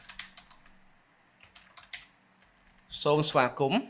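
Computer keyboard being typed on: a quick run of key clicks over the first two seconds or so.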